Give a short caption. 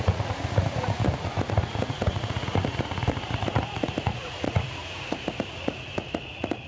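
Fireworks going off.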